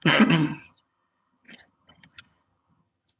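A man's brief non-word vocal sound, lasting under a second, followed by a few faint computer-mouse clicks, heard over a video call.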